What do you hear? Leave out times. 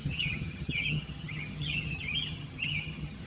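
A bird chirping over and over in short, quick high calls, with a low rumble underneath and a few soft knocks and rustles from handling.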